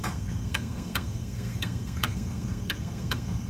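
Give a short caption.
Antique Black Forest cuckoo clock's weight-driven pendulum movement ticking steadily and evenly over a low hum.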